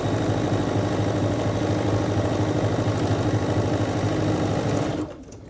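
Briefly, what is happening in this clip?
Computerized sewing machine stitching a seam.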